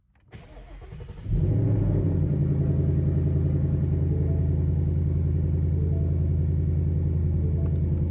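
2018 Mustang GT's 5.0-litre V8 cold-starting: the starter cranks briefly about half a second in, the engine catches about one and a half seconds in with a short flare of revs, then settles into a steady cold idle.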